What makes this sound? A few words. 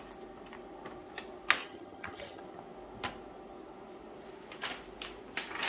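handling noise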